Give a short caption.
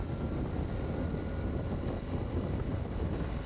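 Wind buffeting the microphone over the running engine and road noise of a motorbike moving at speed on a highway.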